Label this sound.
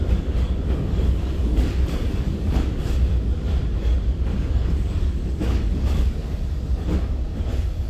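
subway train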